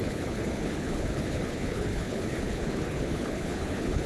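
Steady rushing of river water flowing over a rocky ledge, with one brief low thump about four seconds in.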